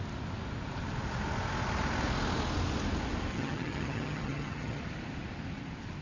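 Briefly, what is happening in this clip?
Motor vehicles passing by.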